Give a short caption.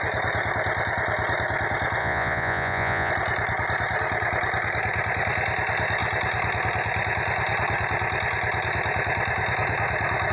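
Boat engine idling, a steady, even running sound with no change in speed.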